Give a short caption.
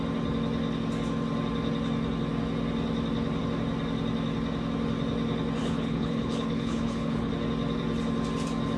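Steady low mechanical hum with a few fixed tones in a small room. Over it come scattered brief soft noises from the dog at the other side of the closed door.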